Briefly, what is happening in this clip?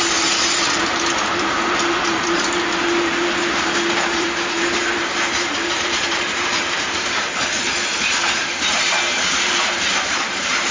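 VL11-series 3 kV DC electric freight locomotives at the head of a coal train, approaching and passing close by.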